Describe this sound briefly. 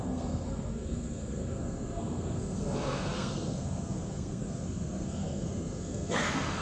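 Steady low outdoor background noise.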